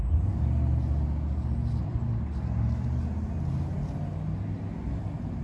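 U-Haul box truck's engine running as it drives away down the street, a low steady rumble that eases off slightly over the last few seconds.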